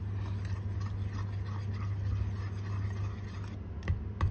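Wire whisk scraping and stirring around a stainless steel saucepan of softening shea butter, a soft, even rubbing, with a low steady hum underneath. Near the end the whisk knocks the pan twice.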